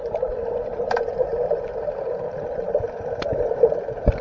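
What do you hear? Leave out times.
Muffled underwater noise picked up through an action camera's waterproof housing.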